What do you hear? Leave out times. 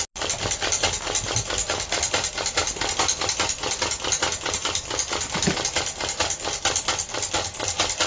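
Small model vacuum (flame-licker) engine running steadily, its piston and valve making a fast, even clatter.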